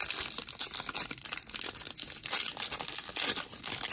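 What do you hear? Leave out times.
Foil wrapper of a Disney Lorcana booster pack being torn open by hand, crinkling and crackling with sharp rips throughout.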